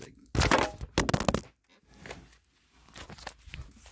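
Crinkling and rubbing of a cardboard Zippo lighter box being handled and opened close to the microphone. Three loud bursts come in the first second and a half, then quieter crackling rustles.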